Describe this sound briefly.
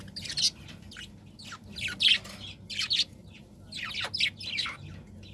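Budgerigars chattering and chirping in a steady stream of short, quick, high calls, with a few harsher squawks.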